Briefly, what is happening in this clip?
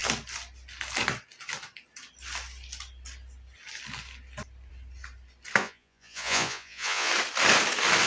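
Scissors snipping plastic packing straps on a bale wrapped in plastic sheeting, with irregular clicks and rustles of the wrapping.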